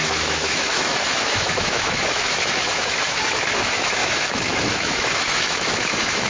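Steady, fairly quiet hiss of sliding down a packed-snow track.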